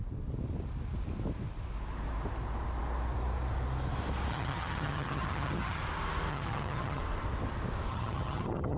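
Wind rumbling on the microphone of a camera carried on a moving bicycle, with a hiss that swells through the middle and drops away suddenly about eight and a half seconds in.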